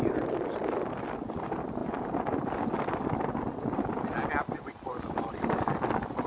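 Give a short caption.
Wind noise on the microphone and road noise from a slowly moving car.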